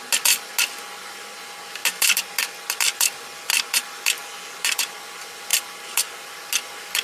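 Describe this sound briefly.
Popcorn kernels popping in a Junior Chef See-It-Pop toy popcorn popper heated by a light bulb.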